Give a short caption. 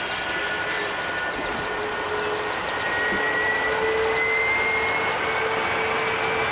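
Boeing 747-400 freighter's four jet engines whining at taxi power as it turns onto the runway.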